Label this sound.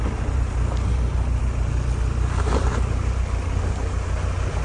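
car engine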